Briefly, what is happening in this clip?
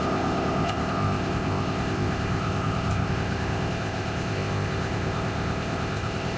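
Freightliner M2 106 porta-potty pump truck running steadily, its Cummins B6.7 diesel engine and vacuum pump making a steady hum.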